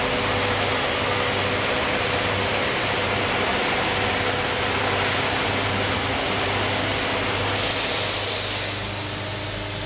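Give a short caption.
CNC milling machine engraving a metal roller die turned on a rotary chuck, its spindle and cutter running under flowing coolant: a steady machine hum with a thin high whine and hiss.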